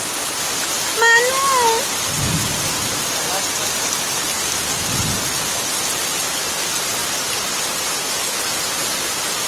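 Heavy typhoon rain pouring steadily onto floodwater, a continuous hiss. About a second in, a person gives a short high wailing cry, and two brief low rumbles follow.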